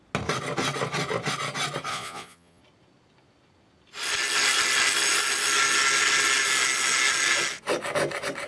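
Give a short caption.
Scraping and rubbing strokes: a few separate strokes.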